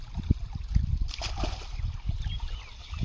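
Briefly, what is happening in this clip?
Water splashing and sloshing as a cast net is dunked and lifted in shallow, muddy pond water.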